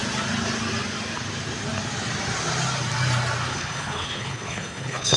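A motor vehicle engine idling with a steady low hum; near the end a sharp click, then a kitten's high-pitched meow that falls slightly in pitch.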